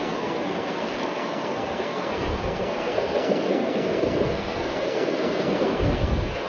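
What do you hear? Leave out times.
River water rushing steadily over a cascade, an even rushing noise with occasional brief low rumbles.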